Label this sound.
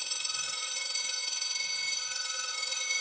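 crossing bell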